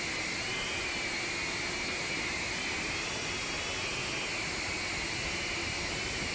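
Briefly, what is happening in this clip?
Ducted drone's electric motors and propellers whining steadily over a constant hiss, the pitch drifting slightly up and down as the throttle changes, heard from the drone's own camera.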